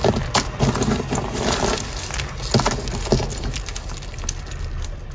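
Rustling and small irregular clicks and taps of costume jewellery and plastic bagging being handled and sorted by hand, busier in the first half.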